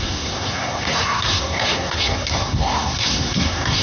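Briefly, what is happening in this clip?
Fried rice being stir-fried in a wok: two metal spatulas scraping and clinking against the wok in quick irregular clusters over a steady sizzle.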